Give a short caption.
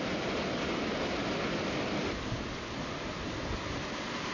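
Sea surf washing and breaking over volcanic shore rocks: a steady rushing, with wind buffeting the microphone.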